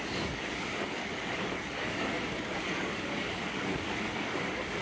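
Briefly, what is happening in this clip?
Garinko-go III ice-breaking ship pushing through drift ice, its bow screws crushing the ice: a steady rushing, grinding noise mixed with wind on the microphone.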